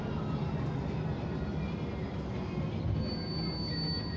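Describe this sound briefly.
Engine and road noise heard from inside a moving bus: a steady rumble with an engine hum that shifts in pitch now and then.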